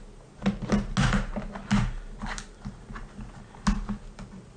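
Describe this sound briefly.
Off-camera rummaging through small parts for a piece of heat-shrink tubing.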